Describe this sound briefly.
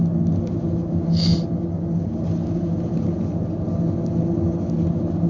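Car tyres humming on an open steel-grid bridge deck, heard from inside the car: a steady low drone with a couple of pitched tones over road noise.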